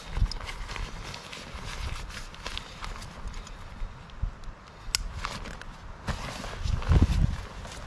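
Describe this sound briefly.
Handling noise of camping gear being packed by hand: a nylon stuff sack and an inflatable sleeping pad rustling and crinkling, with irregular knocks and shuffles on the ground.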